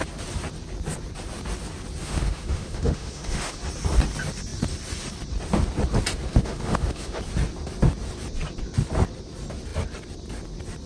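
Cotton bedding rustling as a flat sheet is flapped out over a mattress and a quilted bedspread is spread and smoothed on top, with scattered light knocks.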